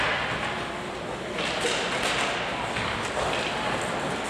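Ice hockey game in a rink: scattered sharp knocks of sticks and puck over a steady hubbub of crowd chatter.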